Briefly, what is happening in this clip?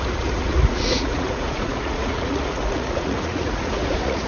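A brook running high and fast, a steady rush of water.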